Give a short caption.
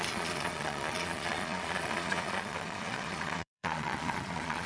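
Shantui DH17 crawler bulldozer's diesel engine running under load, with its steel tracks clanking and rock crunching as it pushes broken stone.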